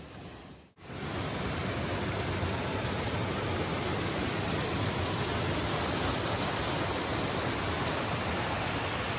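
Dudhsagar Falls' water rushing: a steady, loud roar of falling water. After about a second it cuts off briefly and comes back much louder.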